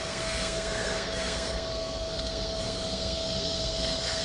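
Shop vacuum running with a steady drone and a constant tone.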